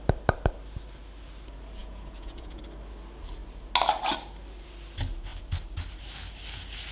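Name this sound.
whisk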